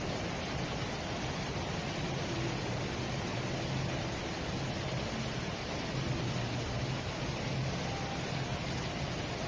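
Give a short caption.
Heavy rain from a tropical storm pouring steadily: a dense, even hiss with no pauses.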